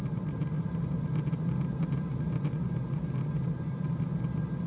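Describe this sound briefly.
Steady cabin drone of an Embraer E175 jet in flight, its two GE CF34 turbofan engines and the rushing airflow heard from inside the cabin. It is mostly a low hum, with faint steady tones above it.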